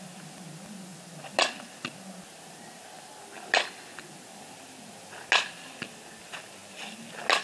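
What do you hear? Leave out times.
Softball bat hitting pitched balls.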